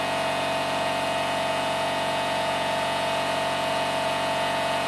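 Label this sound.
motor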